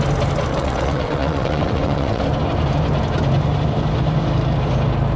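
Classic Mini's A-series four-cylinder engine running at a steady speed while driving, heard from inside the cabin with road noise: a loud, even drone with a steady low hum.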